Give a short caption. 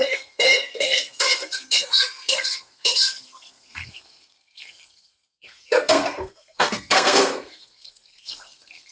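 Metal utensils clattering against steel dishes: a quick run of clinks and knocks.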